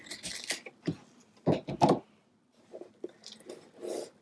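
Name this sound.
packing tape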